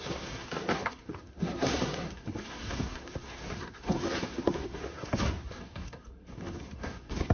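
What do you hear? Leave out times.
Hands rummaging through a wheeled bin full of cardboard boxes, paper bags and plastic packaging: irregular rustling and crackling with frequent sharp knocks as the contents are shifted.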